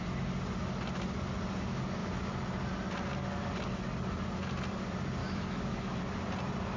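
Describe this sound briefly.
Steady low drone of a running engine with an even hum, under the faint chatter of people.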